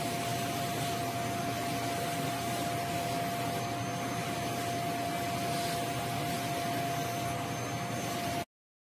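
Stick vacuum cleaner running steadily on a duvet, a constant airy hiss with a steady whine, while its suction pulls the duvet fabric up into the floor head. The motor cuts off suddenly about eight and a half seconds in.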